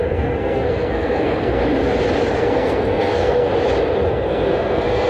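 SEPTA Kawasaki subway-surface trolley car heard from inside while running: a steady rumble of wheels on rail with a steady mid-pitched motor hum over it.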